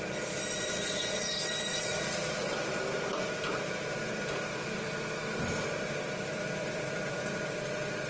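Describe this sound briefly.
Meat band saw running with a steady hum.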